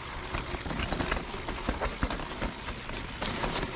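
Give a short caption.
Mountain bike riding down a rough trail: tyre noise and a dense, uneven rattle of the bike's chain and frame over bumps, with wind rumbling on the microphone.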